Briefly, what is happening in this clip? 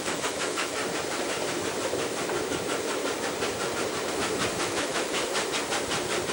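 Steam locomotive 3801, a NSW C38-class Pacific, running with a passenger train, heard from an open carriage window.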